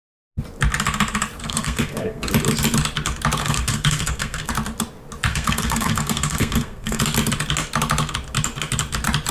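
Fast typing on a computer keyboard, rapid key clicks in bursts with short pauses, starting about half a second in, over a low steady hum.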